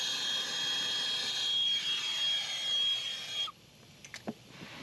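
TurboTorch brazing torch flame burning with a steady hissing roar and a thin high whistle as it heats a copper line-set joint for silver soldering, cut off abruptly about three and a half seconds in. A few light clicks follow.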